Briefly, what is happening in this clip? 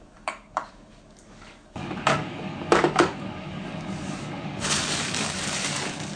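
Clicks and knocks of a single-serve pod coffee machine's lid and pod holder being opened, loaded and shut, and items set down on a stone countertop.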